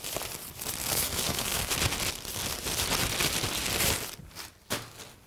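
Plastic wrapping crinkling and rustling as it is handled, with many small crackles, stopping about four seconds in; a single click follows shortly after.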